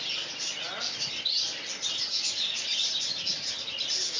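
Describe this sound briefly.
Many caged birds chirping and chattering at once: a steady, dense chorus of short high chirps with no single call standing out.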